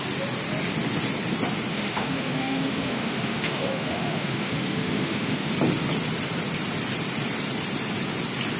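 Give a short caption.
Heavy monsoon rain pouring down in a steady, dense hiss.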